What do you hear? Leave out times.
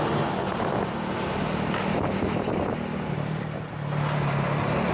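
Wind rushing over the microphone on top of the steady road and engine noise of a vehicle moving at speed.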